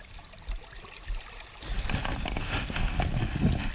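A lipless rattling fishing lure shaken by hand, its rattles clicking faintly. About two seconds in, louder water sloshing and splashing starts as a person wades through the river current.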